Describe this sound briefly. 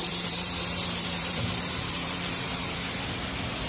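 Istobal M'Start rollover car wash running its brush wash over a car: rotating brushes and hissing water spray over a steady motor hum.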